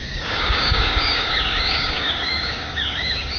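Small birds chirping: short rising-and-falling chirps, about three a second, over a steady hiss.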